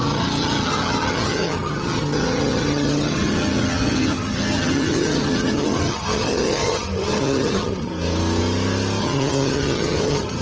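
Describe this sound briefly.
Pickup truck doing a burnout: the engine is held at high revs, the pitch wavering up and down, over the hiss of the rear tyres spinning on the pavement.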